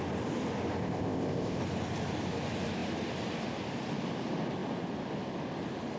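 Steady rumble and road noise of a moving car, heard from inside the cabin.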